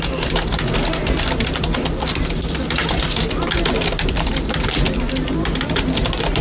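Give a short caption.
Rapid, irregular clicking of keys being typed on a computer keyboard.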